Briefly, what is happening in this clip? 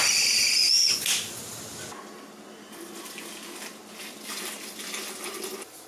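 Stovetop whistling kettle at the boil.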